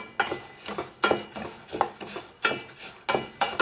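Wooden spatula stirring split moong dal dry-roasting in a stainless steel pan: scraping strokes across the pan base with the rustle of the dry lentils, irregular, about two or three a second.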